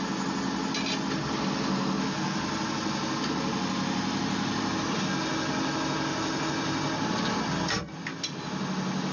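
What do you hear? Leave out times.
Oxy-fuel cutting torch hissing steadily as it cuts a circle out of steel plate, growing louder.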